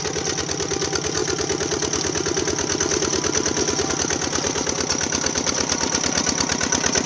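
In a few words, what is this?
rc tractor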